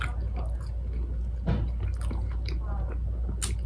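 A person chewing a fried fish sandwich with faint, wet mouth sounds and small clicks, then a sharp crunchy bite near the end, over a low steady hum.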